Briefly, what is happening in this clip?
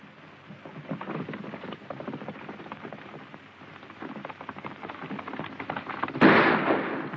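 Several horses galloping, a dense patter of hoofbeats that swells and fades.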